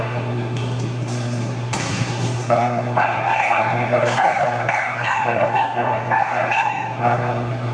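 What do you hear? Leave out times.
A dog barking in runs of short, high yips.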